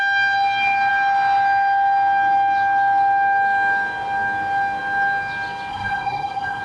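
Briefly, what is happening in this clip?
Federal Signal 2001-130 SRNB outdoor warning siren sounding a steady Alert tone at full speed, swelling and fading as its horn rotates. Fainter sirens glide up and down in pitch beneath it.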